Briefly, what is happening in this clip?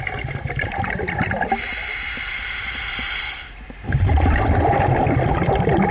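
Bubbling and rushing water heard underwater.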